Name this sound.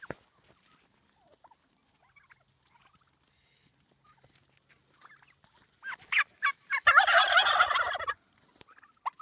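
turkey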